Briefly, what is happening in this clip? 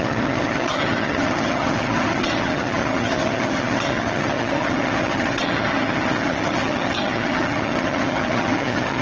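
Hammer blows on metal.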